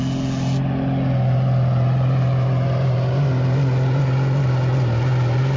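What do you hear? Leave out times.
Cab-over semi tractor's diesel engine at full throttle, pulling a weight-transfer sled.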